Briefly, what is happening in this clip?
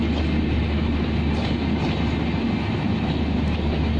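Bangladesh Railway intercity passenger coaches rolling past, wheels clicking over the rail joints over a steady low rumble.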